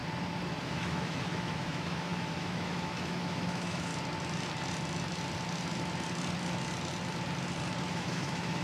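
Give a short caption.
Boat engine idling steadily, an unchanging hum with a faint higher whine over a hiss.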